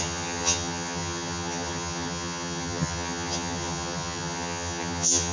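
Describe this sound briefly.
Pieces of a tin toy tea set clinking and tapping as they are handled: the teapot lid and tin plates are knocked and set down. There are about seven light metal clicks.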